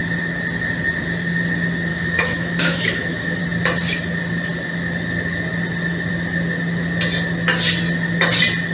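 A metal ladle clanking against a wok: a few scattered knocks, then a quicker run of them near the end. A steady low hum and a high whine run underneath.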